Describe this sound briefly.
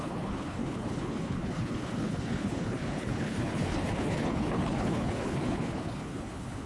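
Steady rushing noise, like surf, swelling and easing slowly, with a few faint clicks.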